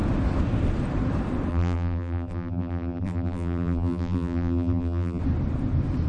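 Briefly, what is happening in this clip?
Road noise inside a moving car's cabin.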